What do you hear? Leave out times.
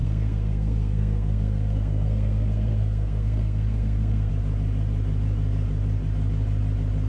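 Hemi V8 engine of a 1956 Dodge Custom Royal Lancer idling steadily.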